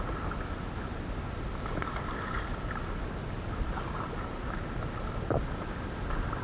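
A kayak being paddled on calm water, with soft, faint water sounds from the strokes. One sharp knock comes a little past halfway through.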